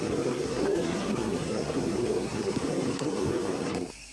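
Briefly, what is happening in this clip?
Wind blowing over the microphone, a steady low rushing noise.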